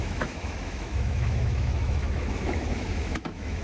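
Wind buffeting the microphone in heavy low gusts over the steady rush of water along the hull of a sport fishing yacht under way.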